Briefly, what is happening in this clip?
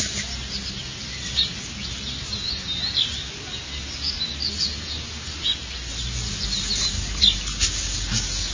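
Small birds chirping.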